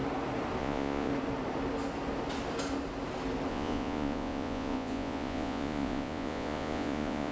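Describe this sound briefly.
Deutsche Bahn ICE high-speed train pulling out of the station.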